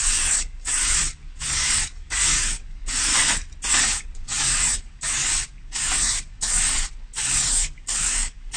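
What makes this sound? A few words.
spray can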